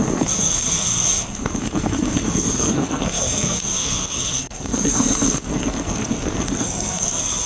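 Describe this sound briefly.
Scuba diver's breathing through a regulator, heard underwater.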